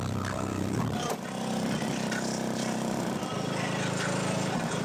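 Two Sundown Audio HDC3 18-inch subwoofers playing deep, sustained bass notes that change pitch a few times, heard from outside the vehicle, with a buzzing rattle riding on the bass.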